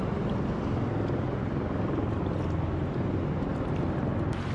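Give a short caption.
A steady low rumble with a lighter hiss over it and no distinct events.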